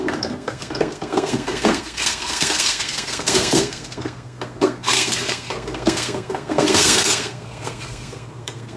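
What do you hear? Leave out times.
Irregular clattering and scraping of small hard objects being handled, with sharp clicks and short rustles.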